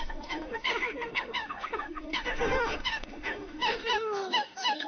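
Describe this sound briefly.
A dense chorus of Eurasian coots calling over one another, with many short overlapping calls, some sliding up and down in pitch. It is a recorded lure call of the kind played to draw migrating coots into night nets.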